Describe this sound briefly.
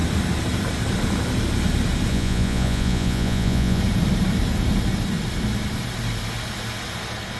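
Belanger Vector in-bay automatic car wash spraying water over the car, heard from inside the cabin as a steady rushing hiss over a low machine rumble.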